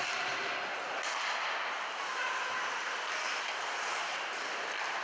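Ice hockey play in a rink: a steady scraping hiss of skates on ice, with sharp clacks of sticks and puck about half a second in and twice near the end, and players' shouts.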